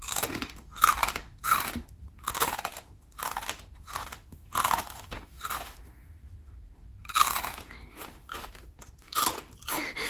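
Crisp okoge (scorched-rice) rice cracker being bitten and chewed close to the microphone: a sharp crunch about every half second to second, with a pause of about a second past the middle before the crunching starts again.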